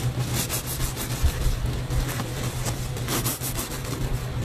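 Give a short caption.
Kitchen handling sounds: scattered clicks, taps and scrapes of gloved hands moving breaded fried buns on metal trays, over a steady low hum.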